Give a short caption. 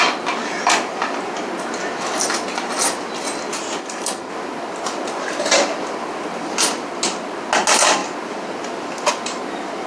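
Irregular light clicks and taps of a blue plastic electrical box and small parts being handled and fitted together, over a faint steady hiss.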